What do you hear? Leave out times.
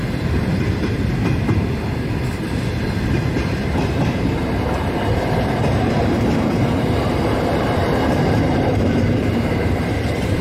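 Freight train of container-carrying wagons rolling steadily past, a continuous rumble of wheels on the rails.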